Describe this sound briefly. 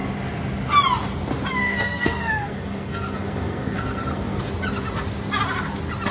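Gull chicks calling.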